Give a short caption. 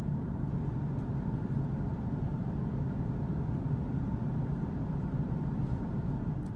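Steady jet airliner cabin noise, the low rumble of the Airbus A330-300's engines and airflow as heard from a passenger seat.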